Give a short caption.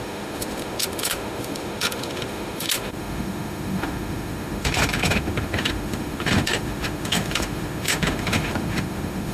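Lego plastic bricks clicking and snapping as pieces are pressed onto a model locomotive's underframe and handled. Irregular sharp clicks come singly and in quick clusters.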